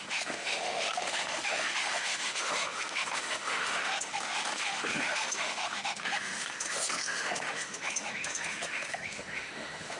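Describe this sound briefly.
Miniature dachshund splashing and snapping at the water in a shallow plastic wading pool, irregular splashes and bites, with a garden hose trickling water into the pool.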